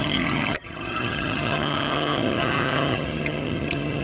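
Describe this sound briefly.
Honda CRF230F dirt bike's single-cylinder four-stroke engine revving up and down repeatedly as it rides a rough dirt trail. A few sharp knocks are heard along the way.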